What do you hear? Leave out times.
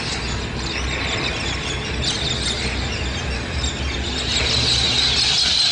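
Low steady hum from a River Murray cable ferry as it crosses.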